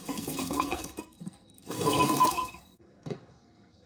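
Dishwasher detergent pods poured from a plastic bag into a glass jar, rattling and clinking against the glass in two spells. A single short tap follows about three seconds in.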